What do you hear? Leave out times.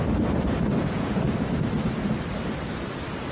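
Thunder and rain.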